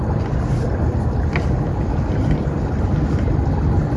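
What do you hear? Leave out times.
Steady low rumble of wind buffeting the microphone and boat noise on the water.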